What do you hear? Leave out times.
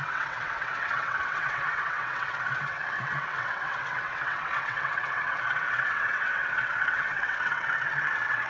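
Model train running round a track helix: a steady whirring of motor and wheels on the rails with a low hum under it, growing gradually louder.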